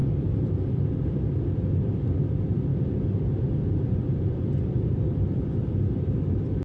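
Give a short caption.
Steady airliner cabin noise in cruise: turbofan engines and rushing airflow heard from inside the cabin, a low, even rumble with a faint steady hum on top.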